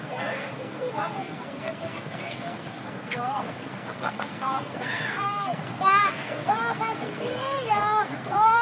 Lithuania - Playground near the Lagoon
Recordist: Liviu Ispas
Description: Near the lagoon besides a kids playground. Children playing, people taking, water sounds, birds and bikes passing by. Recorded with ZOOM H2N Handy Recorder.